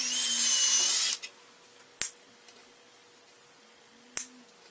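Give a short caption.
A cordless drill with a 1/16-inch bit boring small pilot holes into a mandola's wooden rim.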